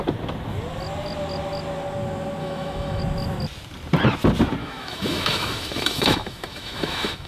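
Volvo V90 Cross Country's power tailgate opening: a click, then a steady motor whine for about three seconds, with quick high beeps as it starts and again as it stops. After that come a few sharp clunks, one much louder than the rest, as the rear seat backs are folded flat.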